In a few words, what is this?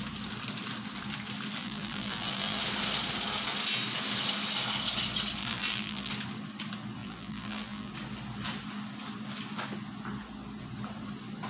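frying pan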